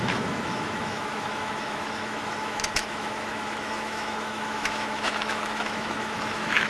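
Steady background hiss with a faint low hum, broken by several light clicks, including a quick double click about two and a half seconds in.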